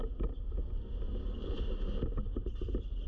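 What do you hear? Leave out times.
Rental go-kart driven at speed around an indoor track, heard from on board: a steady motor and tyre rumble with a high whine that comes and goes. A few short knocks from the kart jolting over the track.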